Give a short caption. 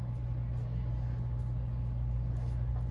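Steady low mechanical hum with a few faint, light clicks scattered through it.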